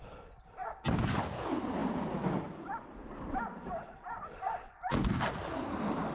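Two shotgun shots about four seconds apart, each a sharp blast followed by a long echo rolling back off the surrounding hillsides.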